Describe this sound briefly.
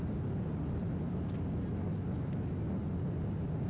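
Loud, steady roar inside the cabin of a Boeing 787-9 during its landing rollout.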